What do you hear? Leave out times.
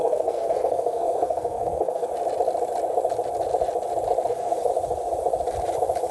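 Steady rattling and scraping of a small motor-driven machine running without let-up.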